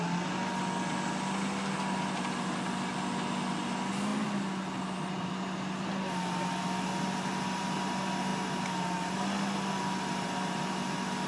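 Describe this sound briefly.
Rotomax XL GTCi compact drilling rig's engine and hydraulics running steadily while drill pipe is pulled.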